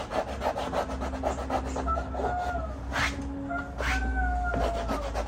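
Pencil scratching across drawing paper in quick, repeated sketching strokes, several per second, with two sharper strokes just past the middle. A few short squeaky tones sound over the strokes.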